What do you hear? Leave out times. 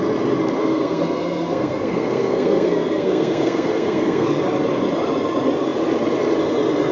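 Radio-controlled model trucks running on an indoor layout.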